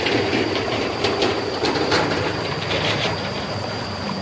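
A bridge overhead clattering and rattling in irregular knocks as people cross it, noisy over the rush of a fast river.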